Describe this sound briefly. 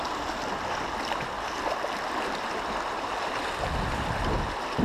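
Shallow river rapids rushing and splashing steadily around a kayak, with a few low rumbles of wind on the microphone.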